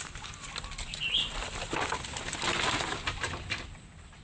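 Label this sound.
bird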